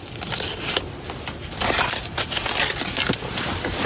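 Paper dollar bills and a wallet being handled, giving an irregular crinkling and rustling with small clicks, busiest around the middle.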